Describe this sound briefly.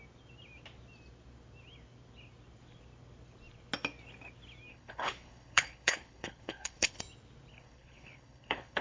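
Glass clinks as spices are added to a small glass mixing bowl.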